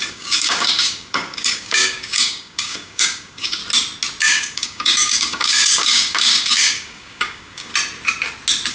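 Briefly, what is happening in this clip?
A screwdriver clicking, tapping and scraping against the metal parts of a Honda GCV160 lawnmower engine.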